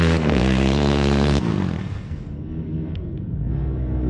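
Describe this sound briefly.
Racing quad ATV engines revving hard as the quads pass on a dirt track. The pitch climbs and falls again and again with throttle and gear changes, loud throughout, and the engine note breaks off and changes abruptly a couple of times.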